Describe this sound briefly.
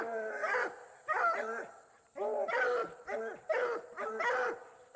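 Walker coonhounds barking and baying in quick succession, worked up over a raccoon in a wire cage.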